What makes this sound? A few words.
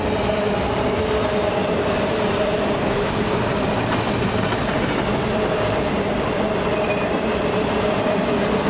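freight train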